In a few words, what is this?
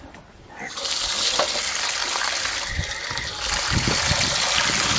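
running tap water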